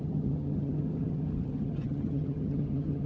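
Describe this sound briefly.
Steady low rumble of an Airbus A321's engines and rushing air heard inside the passenger cabin during the climb after takeoff.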